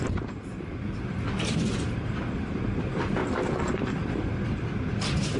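Rumbling and scuffling on a carpeted floor close to the microphone as a person crawls and a Pomeranian runs laps around the room, with a few knocks scattered through it.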